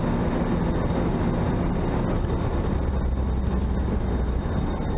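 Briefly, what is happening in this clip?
Race car engine at full throttle heard from inside the cabin, with heavy wind and road noise at high speed.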